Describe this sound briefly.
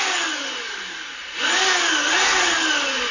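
Corded electric drill boring into a wall, its motor whining at a steady pitch under load. First a short run.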